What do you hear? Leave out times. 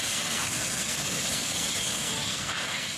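Steam locomotive 5917 pulling away slowly.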